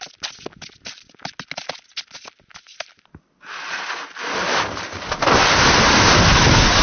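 A snow shovel scraping and tapping at packed snow on a roof edge, many small scrapes and crunches. Then, after a short gap, a swelling rush as the roof's heavy snow load slides off the corrugated metal roof all at once and comes down. The rush is loudest from about five and a half seconds in.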